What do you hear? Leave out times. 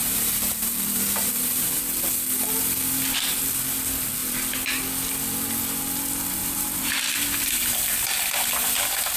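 Aromatics and green mussels sizzling in a nonstick wok while a wooden spatula stirs and scrapes them, with scattered sharp clicks.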